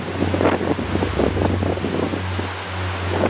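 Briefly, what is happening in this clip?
Big ocean waves rushing and breaking against a cruise ship's hull, with strong wind buffeting the microphone.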